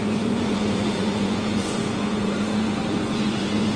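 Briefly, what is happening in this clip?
Heavy diesel engines of a truck-mounted concrete boom pump and ready-mix trucks running steadily during a slab pour, a constant hum.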